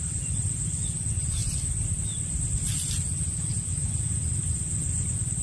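Insects chirring in one steady, high-pitched tone over a low, steady background rumble, with a brief rustle about two and a half seconds in.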